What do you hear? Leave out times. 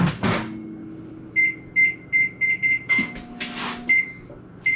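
Microwave oven being used.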